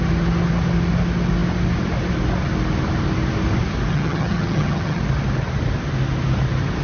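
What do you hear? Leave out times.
Saab 9-3 Viggen's built turbocharged four-cylinder engine pulling hard under acceleration, heard from inside the cabin.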